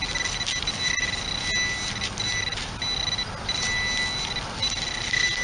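Metal-detecting pinpointer sounding a steady high beep in on-and-off stretches as its tip is pushed through a plug of dug soil, homing in on a buried iron target. Faint clicks and scrapes of soil come with it.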